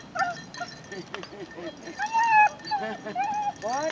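German shepherd whining and yipping excitedly in a string of short high calls, with one longer whine about two seconds in. The dog is greeting people it is fond of.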